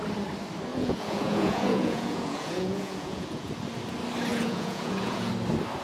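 Road traffic: cars driving past close by, with engine notes that rise and fall as they go.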